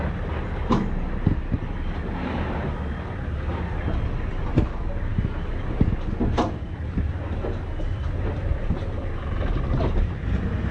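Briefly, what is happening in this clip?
4x4 off-road vehicle's engine running at low speed, a steady deep rumble, with occasional knocks and clunks from the vehicle crawling over rough trail.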